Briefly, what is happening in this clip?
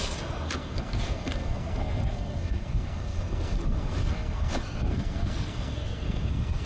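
Scale RC rock crawler being handled and driven on rock: a faint steady high whine with a few sharp knocks, over a low rumble of wind on the microphone.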